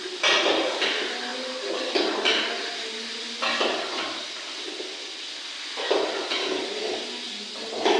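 Metal ladle stirring in a large metal cooking pot, knocking and scraping against the pot several times, the sharpest knock about half a second in, over a steady background hiss.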